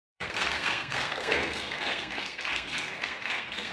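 Dense, irregular hand-clapping, after a brief dead-silent dropout at the very start.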